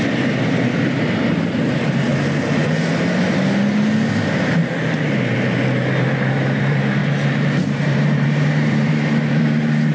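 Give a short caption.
Steady engine noise.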